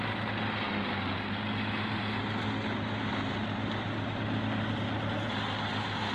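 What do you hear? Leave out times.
Tractor diesel engine running steadily under load, driving a tractor-mounted silage harvester that cuts standing fodder and blows the chopped crop up its chute, heard as a dense mechanical din.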